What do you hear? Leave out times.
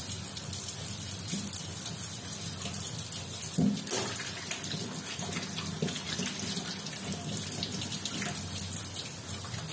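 Kitchen tap running steadily into a stainless-steel sink as guavas are rinsed under the stream.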